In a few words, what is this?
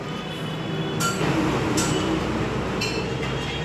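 head gasket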